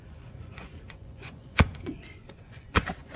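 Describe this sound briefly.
Flat hoof-trimming blade cutting horn from a donkey's hoof against a wooden block.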